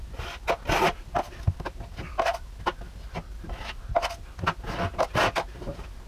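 Metal drywall knife scraping old joint compound off a drywall seam in short, irregular strokes, sharp scrapes and clicks a few a second. Now and then the blade is scraped clean on the edge of a handheld mud pan.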